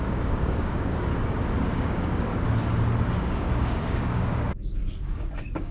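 Wind buffeting the microphone: a steady rushing noise with a low rumble. It cuts off abruptly about four and a half seconds in, giving way to a much quieter room with a few light knocks.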